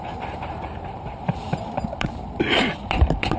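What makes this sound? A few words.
clicks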